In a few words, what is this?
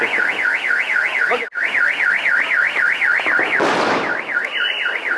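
car alarm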